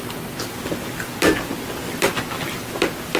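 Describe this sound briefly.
Eating sounds from fried chicken.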